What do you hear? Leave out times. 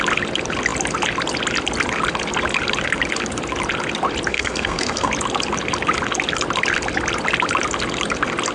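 Water from a garden birdbath fountain pouring and trickling steadily, with a constant patter of small splashes.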